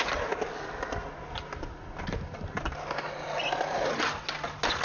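Skateboard wheels rolling on concrete, broken by repeated sharp clacks of the board, with a cluster of loud clacks near the end.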